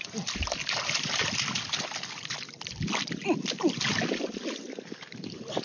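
Hands groping through shallow muddy water and mud, giving irregular splashing and sloshing.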